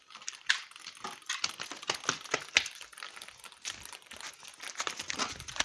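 Six ping pong balls bouncing and rolling down a sloping paved tile surface: a rapid, irregular run of light, sharp clicks.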